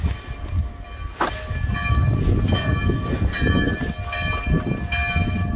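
A rusty old Jawa 250 motorcycle squealing and creaking as it is pushed along a gravel track: high metallic squeal tones that come and go, with a few clicks, over a low rumble of wind on the microphone.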